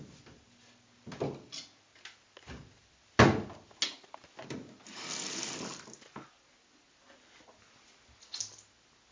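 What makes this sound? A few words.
sink tap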